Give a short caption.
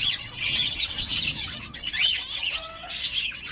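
A flock of zebra finches chirping, with many short calls overlapping in a steady, unbroken chatter.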